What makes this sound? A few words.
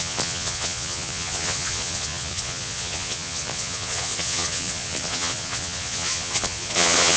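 rain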